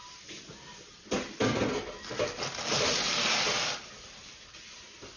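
Two sharp knocks about one and a half seconds in, then about two seconds of crinkling and rustling as plastic wrap is handled and smoothed over an aluminium tray.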